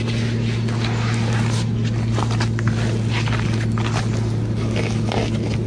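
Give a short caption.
Rustling and light knocks of a backpack being slung off the shoulder and handled, with a few footsteps on the forest floor, over a steady low hum.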